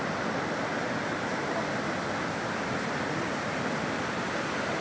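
Steady, even wash of surf on a sandy beach.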